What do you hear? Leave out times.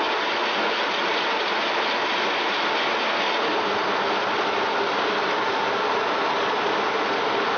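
TOS H-80 horizontal boring machine running, its headstock gearing giving a loud, steady mechanical whine and rattle.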